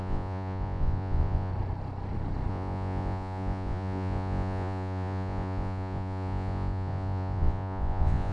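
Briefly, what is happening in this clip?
Suzuki Gladius V-twin motorcycle at steady highway cruising speed: a constant low engine drone under heavy wind rush, with no change in pitch.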